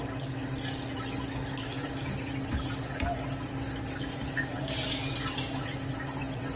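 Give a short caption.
Steady hum of a saltwater reef aquarium's pumps.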